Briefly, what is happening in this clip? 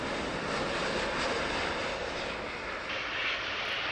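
Airbus A380 four-engine jet airliner at takeoff power: a loud, steady jet roar that swells as the aircraft lifts off and climbs away.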